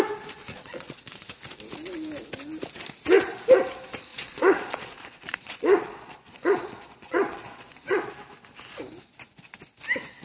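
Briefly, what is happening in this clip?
Hoofbeats of a racking horse on a dirt pen, a steady patter of soft thuds.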